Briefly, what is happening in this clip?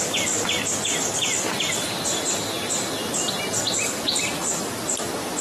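Small birds chirping in the background.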